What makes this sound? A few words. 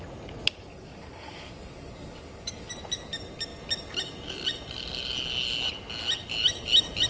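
lapwing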